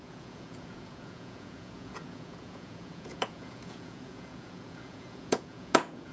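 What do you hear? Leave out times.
A small hammer striking a center punch on an aluminium adapter through a plastic template: about a dozen sharp metallic taps at uneven intervals, some harder than others, over a steady low hum.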